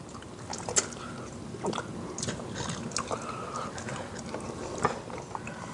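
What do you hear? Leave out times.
Close-miked chewing and biting of two people eating fufu and soup with meat by hand, with many short wet clicks scattered throughout.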